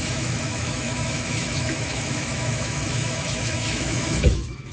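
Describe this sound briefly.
Kitchen tap running into the sink, a steady rush of water as vegetables are rinsed under it.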